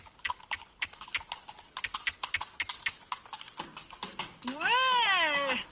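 A horse's hooves clip-clopping on concrete, about four strikes a second. Near the end comes a long, drawn-out rising-and-falling "ouais" from the rider.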